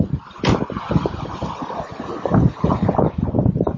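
Wind buffeting the microphone in irregular low gusts, with a single sharp click about three-quarters of a second in.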